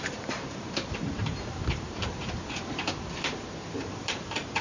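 Irregular sharp clicks and ticks from a Cape crested porcupine, about a dozen spread unevenly over a few seconds.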